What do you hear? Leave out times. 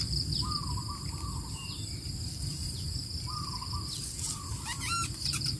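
Rural outdoor ambience.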